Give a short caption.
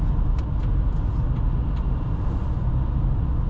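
Steady low rumble of a car driving at road speed: engine and tyre noise on asphalt.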